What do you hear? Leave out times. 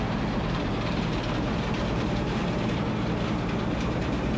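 Two farm tractors' diesel engines running steadily under PTO load, one driving a self-unloading forage wagon's unloading conveyor and the other an ag bagger that packs chopped triticale into a silage bag.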